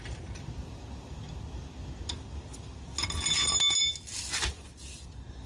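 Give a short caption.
Truck being let down off a jack onto its rear suspension.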